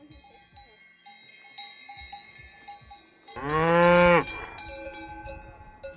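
Cowbells on grazing cattle clanking and ringing irregularly. About halfway through a cow moos once, loudly, for about a second.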